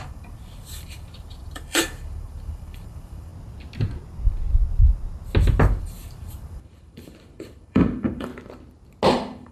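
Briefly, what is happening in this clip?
Plastic bowl, lids and containers being handled on a countertop.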